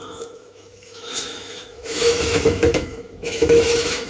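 A glass Pyrex measuring jug being shifted by a gloved hand on a stainless-steel sink, giving scrapes, rubbing and light knocks that are loudest in the middle, with a short click near the end. A faint steady hum runs underneath.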